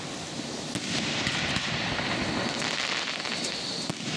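Aerial fireworks display: shells bursting in the sky, with sharp bangs about a second in, around three seconds and just after four, over a continuous background of further bursts.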